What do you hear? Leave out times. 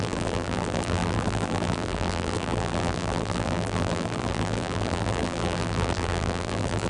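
Steady rain falling, an even wash of noise with scattered sharp drop ticks.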